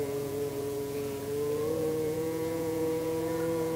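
A quiet, steadily held chord on a keyboard pad, with a slight shift in the notes about two seconds in.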